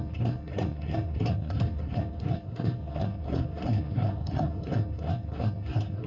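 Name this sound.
drums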